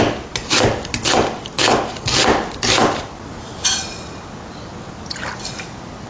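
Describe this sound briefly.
Kitchen knife chopping on a cutting board.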